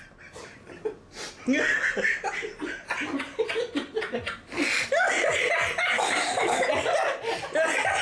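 Two people laughing hard, stifled snickers at first, breaking into loud laughter about five seconds in.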